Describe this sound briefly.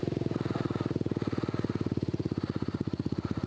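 Single-cylinder dual-sport motorcycle engine idling close by, with an even, rapid firing pulse.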